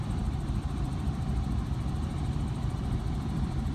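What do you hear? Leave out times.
Steady drone of a small aircraft in flight, heard from inside the cabin: a constant low engine hum with a rushing noise above it.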